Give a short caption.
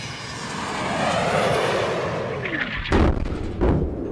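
Rocket-propelled test sled's rocket motors firing as it races down the track.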